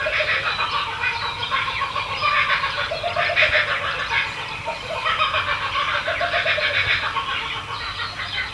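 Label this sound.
animal calls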